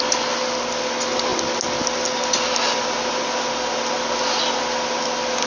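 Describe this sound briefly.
Small metal clicks, taps and rustles of a wire being fished and looped around the terminal of a metal lamp socket by hand. The clicks come scattered and irregular.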